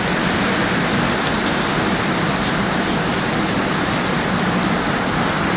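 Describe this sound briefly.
Heavy rain falling steadily on gravel ground, an even hiss with scattered close drops ticking.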